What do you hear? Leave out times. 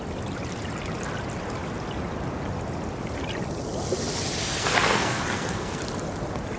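Underwater water ambience.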